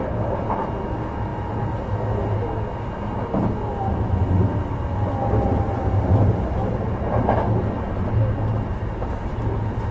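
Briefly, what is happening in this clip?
Running sound heard inside a Hankyu 1000 series electric train car at speed between stations: a steady rumble of wheels on rail with scattered clicks as the wheels cross rail joints, and a thin steady tone above the rumble.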